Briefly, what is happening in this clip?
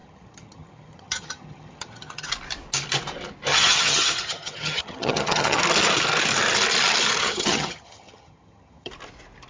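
Small plastic toy ambulances being handled: scattered clicks, taps and rattles of plastic parts and doors knocking together.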